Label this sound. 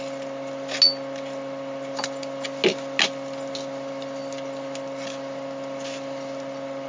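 scissors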